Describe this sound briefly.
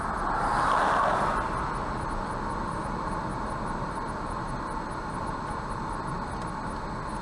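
Steady road and engine noise of a car driving on a highway at about 70 km/h, heard from inside the cabin.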